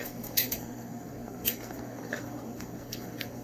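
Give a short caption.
Chinchilla nibbling a stalk of Timothy hay.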